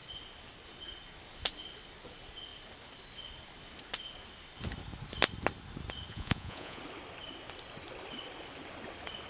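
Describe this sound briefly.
Night insect chorus in forest.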